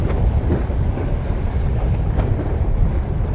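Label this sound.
wind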